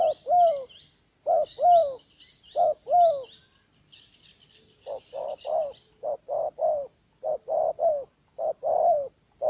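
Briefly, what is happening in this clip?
Spotted dove cooing.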